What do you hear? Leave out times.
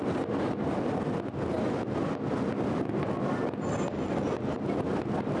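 Finale barrage of aerial firework shells bursting in quick succession, heard from afar as a continuous low rumble dense with sharp cracks and bangs.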